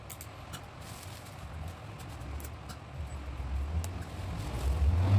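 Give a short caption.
Clear plastic gift bag rustling and crinkling as it is handled around a wooden crate basket, over a low steady rumble.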